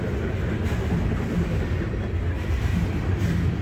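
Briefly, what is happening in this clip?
Freight cars loaded with trash containers rolling past at close range: a steady, loud rumble with the clatter of steel wheels on the rails.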